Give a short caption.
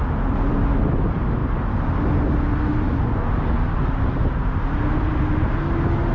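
A car driving at highway speed.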